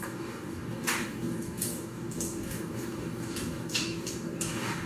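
Boiled crawfish being peeled by hand: a handful of short, wet cracks and squishes as the shells snap apart, spaced a second or so apart, over a low steady hum.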